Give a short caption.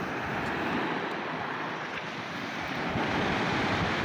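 Black Sea waves washing steadily onto the shore, swelling and easing now and then, with wind buffeting the microphone.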